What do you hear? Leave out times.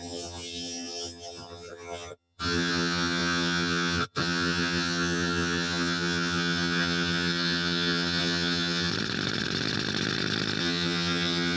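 Pneumatic rock drill run by an air compressor, hammering and boring a hole into sandstone: a loud, steady, dense rattle.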